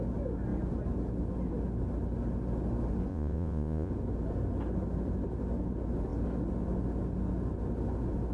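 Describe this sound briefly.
On-board running sound of a JR Shikoku 7000 series electric train, car 7007, an unrenovated unit with Hitachi GTO-VVVF control: a steady, loud rumble of wheels and running gear on the rails.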